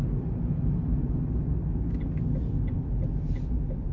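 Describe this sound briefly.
Steady low rumble of tyre and engine noise heard inside a car cruising at highway speed.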